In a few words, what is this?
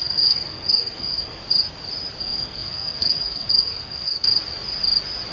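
cricket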